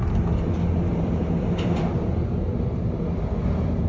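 Road noise inside a car's cabin while driving across a steel truss bridge: a steady low rumble from the tyres and the bridge deck, with a brief hiss just under two seconds in.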